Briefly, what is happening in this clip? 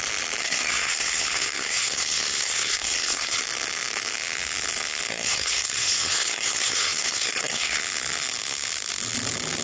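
MIG welding arc crackling and sizzling steadily as a vertical-uphill fillet weld is run.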